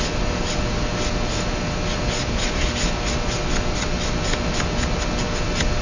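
Paintbrush laying acrylic paint: a quick run of short brush strokes, a few a second, thickest in the second half.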